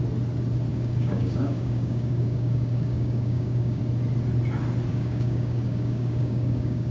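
A steady low hum that does not change, with faint, indistinct voice sounds now and then.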